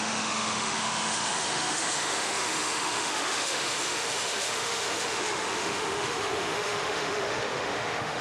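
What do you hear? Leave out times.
Airbus A330 airliner's jet engines running as it taxis past at close range, a steady whine over a dense rush of engine noise.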